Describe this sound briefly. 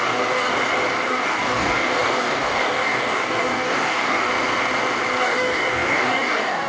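Countertop blender running with the lid off, blending about a cup of peach, milk and yogurt smoothie.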